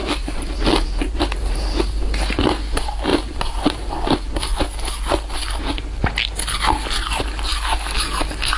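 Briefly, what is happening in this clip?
Close-miked mouth crunching and chewing spoonfuls of powdery frozen ice and crystallised ice chunks: a dense, irregular run of crisp crunches.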